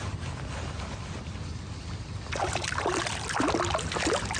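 A small hooked bass splashing at the water's surface as it is reeled in to the boat, with a run of splashes in the second half.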